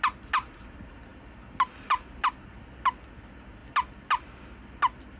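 Miyako toad giving its release call while held in the hand: about ten short chirps, each falling in pitch, in quick groups of two or three.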